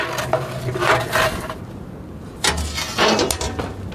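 A metal baking tray scrapes and clatters as it slides along the rails into a steel oven. The oven's metal door is then swung shut, ending in one sharp latch click.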